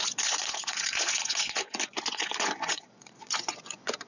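Shiny foil wrapper of a hockey card pack crinkling as it is torn open and the cards pulled out: dense crackling for about three seconds, then a few shorter crackles.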